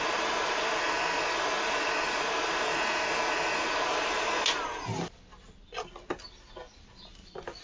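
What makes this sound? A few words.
soldering gun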